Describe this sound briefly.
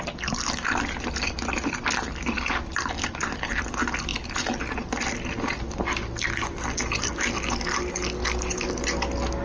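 Close-miked wet eating sounds: chewing and slurping of cold bibim ramen noodles with roast pork belly, many small wet clicks and smacks.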